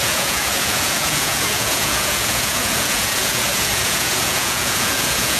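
Streams of water falling from a ceiling-mounted rain-curtain fountain into its basin: a steady, even rushing hiss.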